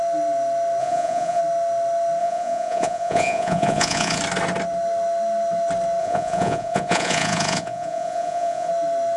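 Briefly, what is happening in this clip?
Inside the cockpit of a stationary Audi R18 e-tron quattro prototype in a pit stop: a steady high electrical whine, broken by about six short bursts of mechanical noise.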